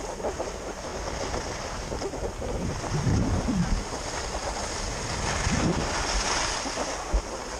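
Wind buffeting the microphone in low gusts, over a steady hiss.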